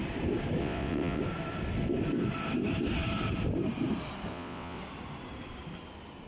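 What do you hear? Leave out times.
A Berlin U-Bahn small-profile train runs past close by over the tracks and points, its wheels clattering over the rail joints.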